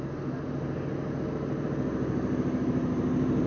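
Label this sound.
car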